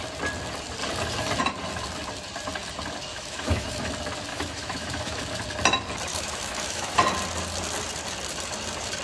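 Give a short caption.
Small steam barring engine running, driving the barring gear that slowly turns a beam engine's flywheel into position.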